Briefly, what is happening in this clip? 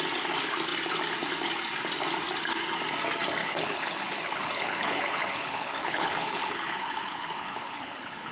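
Toilet cistern refilling through its float valve after a flush.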